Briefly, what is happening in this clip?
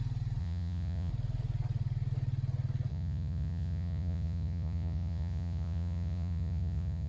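Quad bike engine running steadily with a low, even hum, heard from inside the van's cab.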